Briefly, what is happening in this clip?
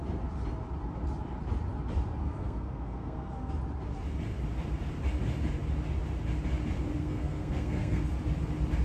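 Hakone Tozan Railway electric train running, heard from inside the carriage: a steady low rumble of wheels on the track.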